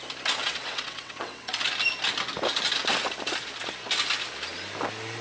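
Automated side-loader garbage truck emptying a wheeled cart into its hopper: the contents fall in with a long run of clattering knocks and crashes, then a low steady hum from the truck's engine and hydraulics near the end.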